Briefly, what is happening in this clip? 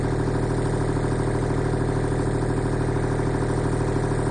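Compact tractor's engine idling steadily with a low, even hum.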